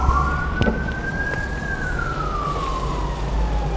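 Emergency-vehicle siren wailing: a single tone that rises slowly for about two seconds, falls for about two more, and starts to rise again near the end.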